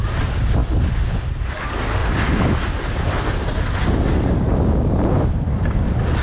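Wind buffeting the camera microphone as a skier runs downhill at speed, with the hiss and scrape of skis on packed snow swelling and fading every second or two.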